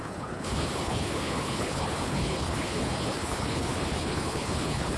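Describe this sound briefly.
Mountain stream rushing over boulders in white-water rapids, a steady hiss.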